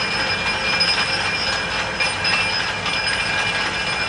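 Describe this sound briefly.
Homemade metal lathe running steadily, driven by an electric motor through a V-belt and step pulleys, with its newly fitted change-gear train meshing: a continuous metallic running noise with a steady high-pitched whine. It is a trial run of the change-gear assembly.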